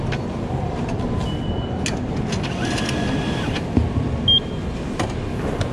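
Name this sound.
ticket machine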